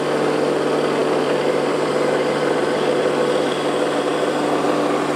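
Small cue-repair lathe running steadily, its motor humming with an even hiss, as 240-grit silicon carbide sandpaper is held against the spinning cue tip to turn it down.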